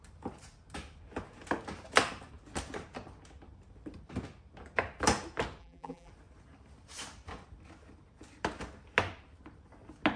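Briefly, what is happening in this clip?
Hard plastic car-bumper trim being handled and pressed into place by hand: irregular clicks, taps and knocks.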